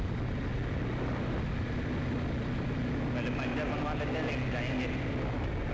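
Heavy wind buffeting on a helmet-mounted action camera's microphone while riding a motorcycle at road speed, with the engine running steadily beneath the wind. The bike is a Bajaj Dominar 400 with a single-cylinder engine.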